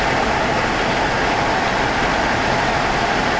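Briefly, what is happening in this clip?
Steady rolling noise of a freight train of covered hoppers and the pickup pacing it, heard from inside the moving cab.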